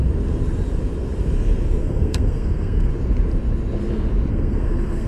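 Steady low rumble with one short, sharp click about two seconds in.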